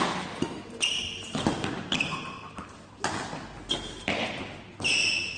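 Badminton rally: rackets striking the shuttlecock and feet landing, sharp smacks about once a second that echo in the hall, with short high squeaks of court shoes on the floor.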